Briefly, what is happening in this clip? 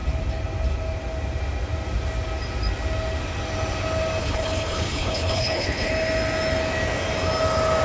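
Push-pull regional train of Medie Distanze coaches rolling past along the platform track with a steady low rumble and wheel clatter.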